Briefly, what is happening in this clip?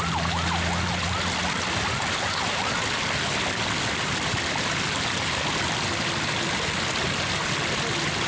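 Steady rushing hiss of riverbank ambience, like flowing water.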